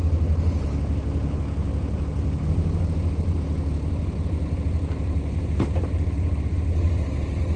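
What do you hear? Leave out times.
Heavy diesel engines of a Komatsu excavator and bulldozer running steadily.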